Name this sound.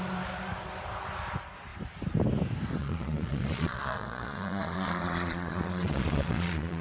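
race car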